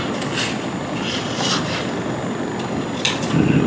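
Scissors cutting a curved shape out of a sheet of paper: a few faint, short snips, then a sharper click near the end.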